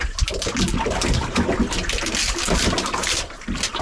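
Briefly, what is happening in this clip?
Water slapping and lapping against the hull of a small drifting boat, with irregular knocks.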